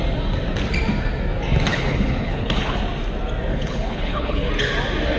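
Busy indoor badminton hall: sharp racket-on-shuttlecock hits from several courts, about once a second or so, over a steady hubbub of many players' voices, with the reverberation of a large gym.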